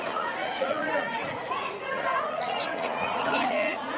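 Indistinct chatter of several young people talking at once, voices overlapping.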